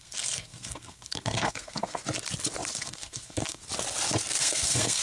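Clear plastic shrink-wrap being torn open and peeled off a magazine, crinkling and crackling in many quick scratchy strokes as fingers pick at it.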